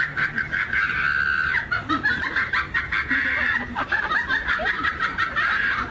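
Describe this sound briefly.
Sustained laughter, a steady unbroken run of quick ha-ha pulses.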